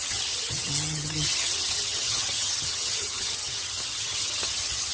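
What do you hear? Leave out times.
Sliced carrots sizzling in hot olive oil in a frying pan, stirred with a spatula that scrapes and knocks against the pan many times.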